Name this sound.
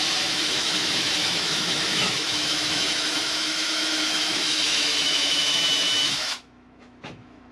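cordless drill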